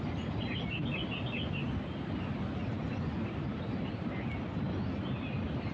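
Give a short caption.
Outdoor ambience.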